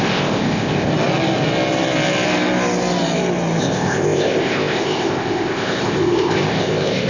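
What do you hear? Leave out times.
Engines of several dirt-track race cars running around the oval, overlapping, their pitch rising and falling as they accelerate and pass.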